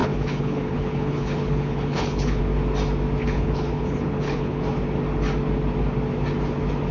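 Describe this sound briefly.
Long hair being combed and braided by hand: faint, irregular rustles and ticks over a steady low hum.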